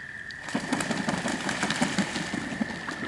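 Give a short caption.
Waterfowl beating their wings in flight.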